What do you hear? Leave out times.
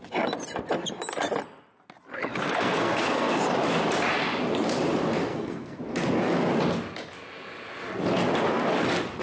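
Rear roll-up door of a U-Haul 14-foot box truck being opened.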